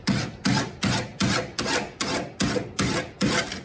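Hand file drawn repeatedly across the edge of a thin copper plate, about three quick strokes a second, taking off the sharp edge of the bevel.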